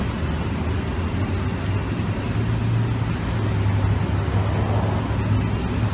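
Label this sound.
traffic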